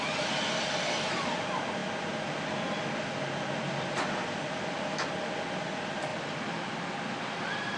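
Robotic plate-handling arms of a Caliper Staccato lab automation system moving: their motors whine up in pitch, hold and wind back down with each move, over a steady hum of the equipment. A couple of sharp clicks come midway.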